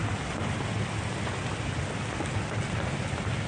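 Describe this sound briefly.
Rain falling, a faint, steady hiss with scattered ticks of single drops.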